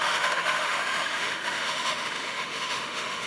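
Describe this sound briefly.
Model railway locomotive's electric motor and gears whirring as it hauls a train of wagons, with the wheels rattling on the track. It grows louder as the train draws near.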